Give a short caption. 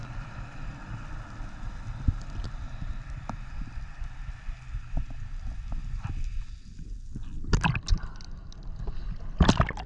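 Muffled underwater water noise heard through a diving camera: a low, steady sloshing and gurgling, with a few sharp knocks.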